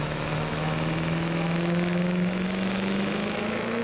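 Pro street diesel pickup engine under full load pulling a weight-transfer sled. Its note rises slowly in pitch through the pull, and a high whistle climbs steadily above it.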